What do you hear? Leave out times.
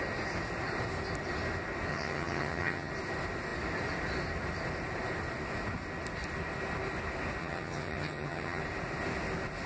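Kawasaki R188 subway car running on elevated track, heard from inside: steady wheel and running noise with a thin, steady high whine and a lower hum.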